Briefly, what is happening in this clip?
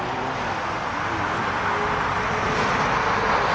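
Airbus A330-300's Rolls-Royce Trent 700 turbofans at takeoff thrust as the airliner accelerates down the runway.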